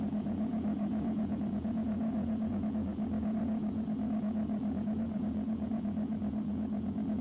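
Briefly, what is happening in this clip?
Blimp's propeller engines running up to takeoff power, heard inside the gondola.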